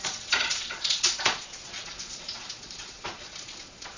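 Bare hands smearing butter over a stainless-steel baking tray: faint, irregular rubbing and squishing strokes.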